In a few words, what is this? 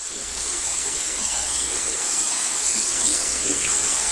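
stream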